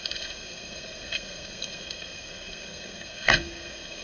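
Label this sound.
click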